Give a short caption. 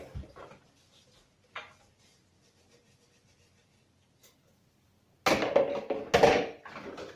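Dishes being washed by hand at a kitchen sink: a few light knocks.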